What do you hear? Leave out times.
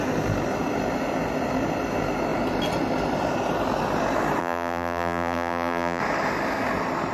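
Svea 123 brass white-gas stove burning at full throttle: the pressurised burner gives a steady, loud rushing noise.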